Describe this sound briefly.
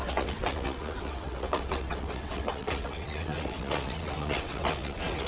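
Diesel passenger train rolling out of a station, heard from on board: wheels clicking over rail joints and points over a steady low engine drone.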